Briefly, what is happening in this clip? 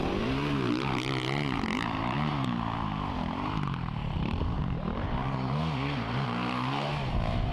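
Enduro dirt bike engines revving hard in sand, pitch rising and falling over and over as the throttle is worked, with more than one bike heard at once.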